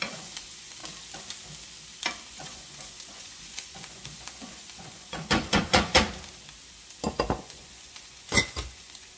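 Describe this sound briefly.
Chopped onion and chile frying in oil in a pan, a steady sizzle while a utensil stirs and scrapes with light clicks.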